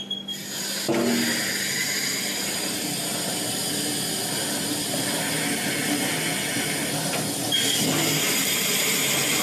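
Wall-mounted two-handle mixer tap turned on: a brief squeak as the handle turns, then water gushing from the spout into the sink as a steady hiss from about a second in, stepping up louder about eight seconds in as the flow is opened further.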